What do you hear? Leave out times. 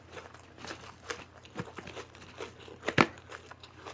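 Close-up chewing of a full mouthful of food, faint and wet with scattered small crunches and clicks.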